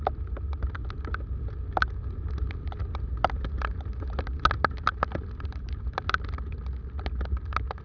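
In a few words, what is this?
rain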